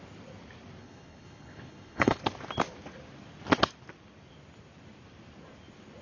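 Spotted dove's wings flapping and clapping as it springs up off the ground: a quick cluster of sharp wing claps, then another pair about a second later.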